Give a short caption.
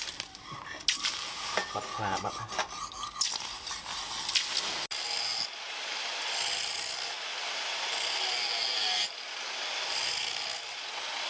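An angle grinder grinding the edge of a steel cleaver blade.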